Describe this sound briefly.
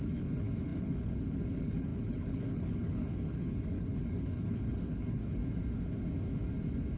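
Jet airliner cabin noise heard from a window seat: the steady rumble of the engines and the airflow over the fuselage, with a faint steady hum on top, as the plane descends toward landing.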